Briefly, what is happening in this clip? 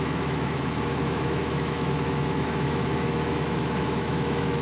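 Kubota rice combine harvester's diesel engine running steadily as the machine drives slowly forward.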